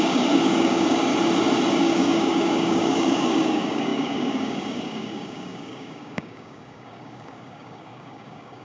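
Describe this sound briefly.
Semi-truck diesel engine running with a steady droning hum as the tractor-trailer moves across the lot.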